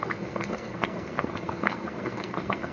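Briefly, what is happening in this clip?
A pot of vegetable soup boiling, the broth bubbling steadily with frequent small irregular pops, while a plastic spatula stirs the sliced gourd.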